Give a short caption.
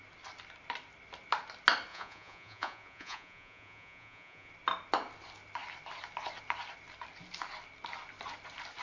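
Plastic spatula stirring and scraping thick pumpkin-and-flour batter in a plastic bowl, with irregular soft clicks and scrapes.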